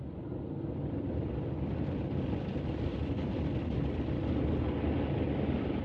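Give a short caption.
A WashTec SoftCare 2 Pro gantry car wash working over the car, heard from inside the cabin.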